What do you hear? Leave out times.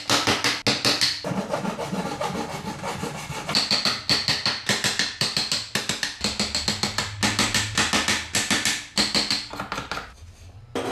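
Hand sawing through hardwood: quick back-and-forth saw strokes in several bouts, broken by short pauses and quieter stretches.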